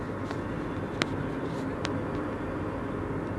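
Steady road and engine noise heard inside a moving car's cabin, with two short sharp clicks about one and two seconds in.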